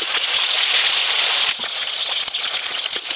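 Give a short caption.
Fish pieces frying in hot oil in a metal wok.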